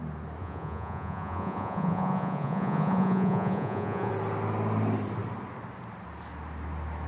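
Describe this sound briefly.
A 1968 Corvette's 327 small-block V8 running at idle with a low, throaty note.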